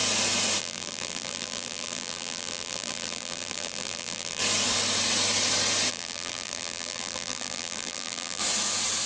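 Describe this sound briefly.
Steady hiss with a constant low electrical hum from laboratory plasma equipment running while the helicon source is lit.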